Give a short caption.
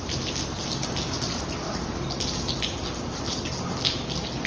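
Water dripping and splashing, with scattered light ticks over a steady low hum.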